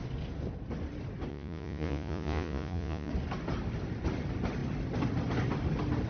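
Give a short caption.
Vintage New York City subway train running on an elevated steel structure, with rumbling and clickety-clack of wheels on rail joints.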